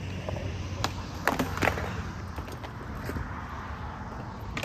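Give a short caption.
Skateboards on a concrete skatepark.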